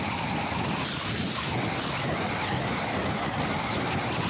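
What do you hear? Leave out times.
Steady, loud rushing road and wind noise from a vehicle travelling along a highway.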